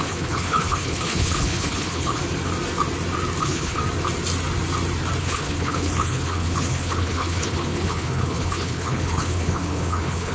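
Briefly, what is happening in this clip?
Strands of idli batter deep-frying in hot oil in a kadai, sizzling steadily with a fine crackle, over a steady low hum.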